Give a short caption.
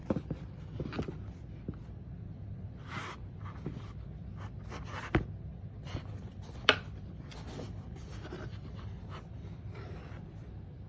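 Handling noise from a canvas-and-suede high-top sneaker being turned in the hands over a cardboard shoebox: irregular soft rustling and scraping with scattered taps.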